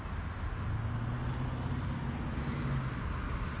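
Road traffic running steadily, with one vehicle's engine hum rising out of it for about two seconds in the middle.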